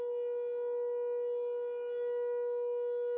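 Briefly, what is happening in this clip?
American Signal Tempest T-128 rotating electromechanical siren sounding a steady single-tone alert, its loudness swelling and dipping as the horn turns.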